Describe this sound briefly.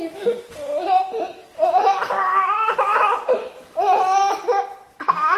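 Toddler laughing and giggling in several high-pitched bursts while a puppy tickles her.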